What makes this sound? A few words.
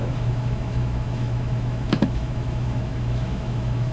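hum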